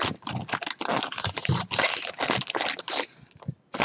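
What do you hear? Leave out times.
A sealed sports-card pack's wrapper being torn open and crinkled by hand: rough tearing and rustling in quick bursts.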